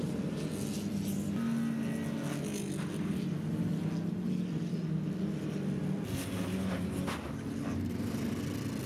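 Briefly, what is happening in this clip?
Several banger-racing cars' engines running and revving, their pitches rising and falling as they accelerate and lift off, with a few sharp bangs of cars hitting each other.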